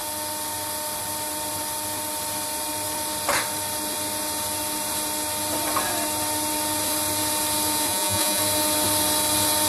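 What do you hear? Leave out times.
Sicar C300 combination woodworking machine running with a steady hum.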